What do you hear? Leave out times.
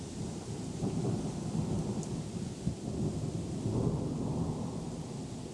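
Thunder rumbling in three long rolls.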